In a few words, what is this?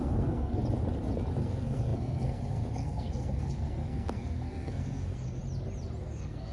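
vehicle engine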